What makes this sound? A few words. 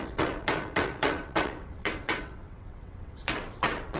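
chopping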